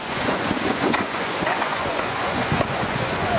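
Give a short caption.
Storm wind blowing steadily across the microphone, with choppy lake waves washing against the shore.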